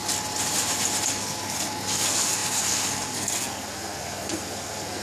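Fried chips rustling and rubbing against paper towel in a stainless steel colander as it is shaken, in a run of short bursts that stop after about three and a half seconds. A steady background hum runs underneath, and there is a single light tap near the end.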